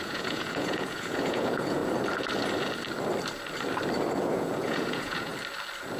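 Bicycle riding over a dirt forest trail: a rolling tyre rumble that swells and fades, with scattered sharp clicks and rattles from the bike, the loudest a single snap about two seconds in.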